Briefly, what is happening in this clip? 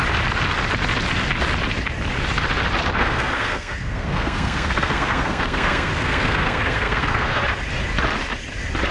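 Canyon Strive enduro mountain bike descending a dirt and rocky trail at speed: wind buffeting the handlebar-mounted camera's microphone, with tyres rolling over dirt and loose rock and the bike rattling.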